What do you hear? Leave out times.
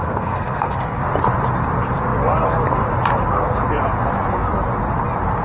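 Pickleball paddles hitting the hard plastic ball: sharp pops coming in irregular runs, some loud and close, others fainter from nearby courts.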